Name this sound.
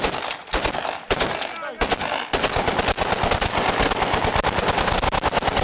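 gun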